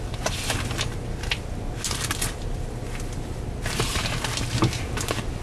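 Handling noise from gloved hands turning over a Daiwa Super Tanacom S600 electric fishing reel: fabric gloves rustling on its plastic housing, with scattered light clicks and knocks, the sharpest about one and a half seconds in.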